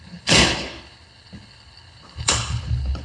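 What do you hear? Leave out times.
Hand tools prying at and bending the metal tabs of an old perforated drain cover set in wood.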